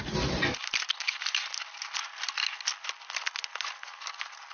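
Light, irregular metallic clicks and ticks of a tool working the legs of a split pin straight in a cramped linkage, starting about a second in.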